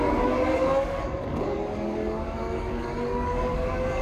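Lamborghini engine accelerating through a tunnel, heard from inside the cabin. Its pitch climbs steadily, with a gear change about a second in, then climbs again.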